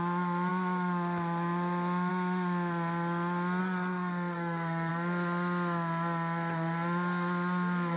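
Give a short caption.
Chainsaw running steadily at high revs for the whole stretch, its pitch wavering slightly up and down as the load changes.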